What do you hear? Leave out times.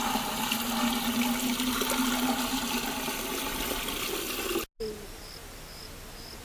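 Cow urine poured from a plastic bucket into an earthen clay pot: a steady gushing pour with a hollow tone that rises slightly as the pot fills.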